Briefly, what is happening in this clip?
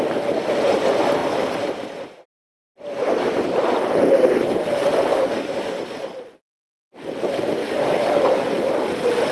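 Wind buffeting the camera microphone, with rushing water, during kitesurfing on the sea.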